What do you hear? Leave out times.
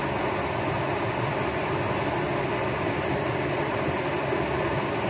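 Creek water pouring over a small dam spillway: a steady rushing that does not change.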